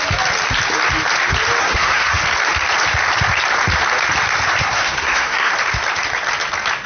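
Audience applauding, slowly fading toward the end.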